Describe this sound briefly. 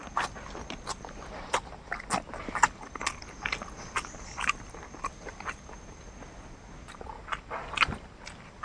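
A person chewing and biting food close to the microphone.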